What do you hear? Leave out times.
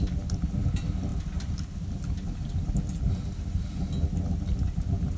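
Wood fire burning in a small windowed tent wood stove (Winnerwell Nomad View): scattered crackles and pops over a steady low rumble.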